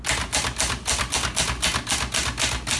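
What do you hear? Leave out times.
1955 Groma Kolibri portable manual typewriter being typed.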